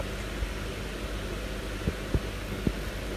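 A faint steady low hum, with a few soft knocks a little after halfway as a pet puma shifts its body and paws on a tiled floor.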